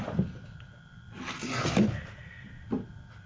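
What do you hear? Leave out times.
Hard plastic camera gear being handled on a tabletop: several knocks and clunks as a hand moves the camera batteries.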